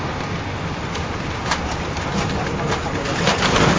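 Detroit Diesel Series 60 engine of an MCI D4000 coach, heard from inside the cabin, running with a steady low drone. Sharp rattles and knocks come through over it, once a little under halfway and in a cluster just before the end.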